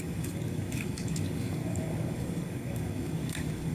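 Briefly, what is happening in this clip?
Garlic cloves handled and pulled apart in the fingers.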